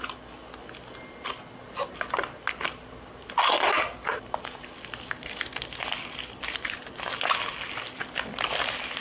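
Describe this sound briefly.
Thick slime being pressed, folded and stretched by hand, with short popping and clicking sounds.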